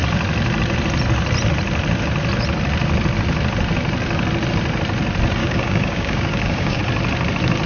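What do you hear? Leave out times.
Motorboat engine running steadily, heard from aboard the boat towing the tube.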